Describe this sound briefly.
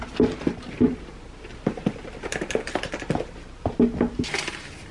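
Packaging being handled during an unboxing.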